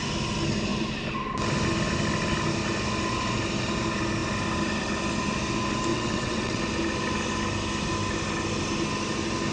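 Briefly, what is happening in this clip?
1998 Shoptask XMTC Gold lathe-mill combo's milling spindle running steadily while drilling the tapping-drill holes in a small bronze casting: a steady hum with several steady whining tones.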